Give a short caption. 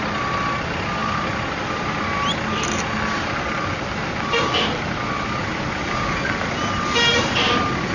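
International Eagle tractor-trailer reversing.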